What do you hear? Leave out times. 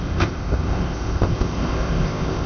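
A Volvo XC90's door handle and latch clicking as the door is opened.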